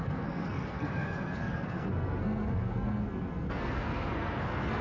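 Steady rush of city street traffic. About four and a half seconds in it gives way to a siren starting to wail, its pitch slowly rising.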